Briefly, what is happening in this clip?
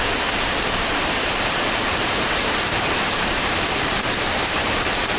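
Heavy rain falling steadily: a dense, even hiss of drops on hard, wet surfaces, with a few sharper drop taps.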